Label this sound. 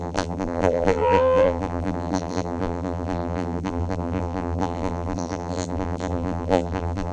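cat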